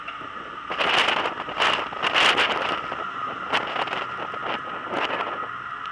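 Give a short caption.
Wind buffeting and spray striking a deck-mounted camera on a ship in rough seas, with seawater washing across the deck, over a steady high-pitched hum.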